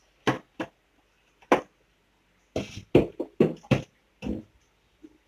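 About ten irregular knocks and clunks as a toddler handles juice cartons and packets at an open refrigerator, taking them off the shelves and setting them down, with a quick run of knocks around the middle.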